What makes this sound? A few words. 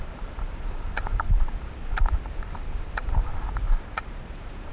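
ticking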